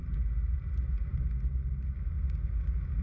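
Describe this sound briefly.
Car driving on a dirt road: a steady low rumble of engine, tyres and wind on the microphone.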